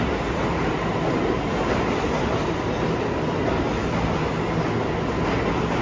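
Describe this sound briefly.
New York City Subway C train pulling out of the station.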